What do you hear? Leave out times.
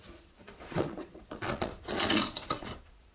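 A wooden shipping crate being opened: metal edge tabs pried back and the plywood lid lifted off, giving a run of scrapes, clicks and wooden knocks in irregular clusters.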